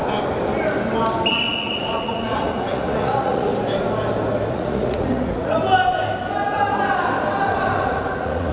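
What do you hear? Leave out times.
Unclear shouting voices echoing in a large sports hall, from coaches and spectators.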